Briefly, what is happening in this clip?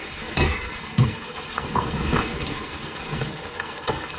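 A spaghetti spoon clinking and knocking against a stainless steel pot as spaghetti is stirred.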